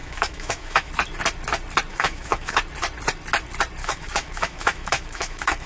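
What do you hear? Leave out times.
A deck of tarot cards being shuffled by hand.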